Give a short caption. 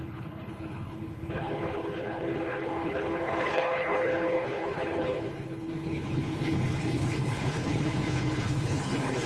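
Canadian National freight train approaching and passing.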